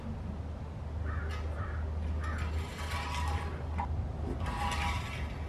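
Crows cawing: a pair of short caws about a second in, then longer harsh caws around two and a half and four and a half seconds in, over a steady low hum.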